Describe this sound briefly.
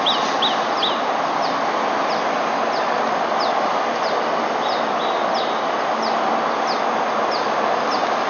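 Steady hum of distant city traffic.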